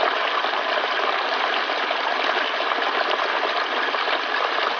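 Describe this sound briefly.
A small stream pouring over a low rock ledge into a shallow pool: a steady, unbroken splashing and trickling of water.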